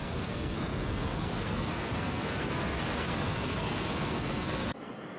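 Ocean surf breaking and washing up the beach, with wind buffeting the microphone. About four and a half seconds in it cuts off to a quieter, steady hiss.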